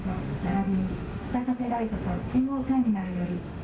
SeaTac Airport - SeaTac #2
Aboard the South Satellite shuttle subway train. I like the bilingual announcements but the ride is less than two minutes. I continued taping out to the concourse.